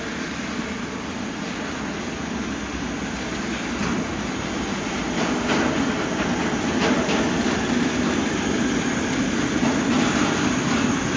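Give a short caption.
A tank-wagon freight train rolls slowly into the station, its wheels clattering over the rail joints and growing louder as the wagons come alongside. A faint high squeal, typical of brakes, comes from the train as it slows to stop in the station.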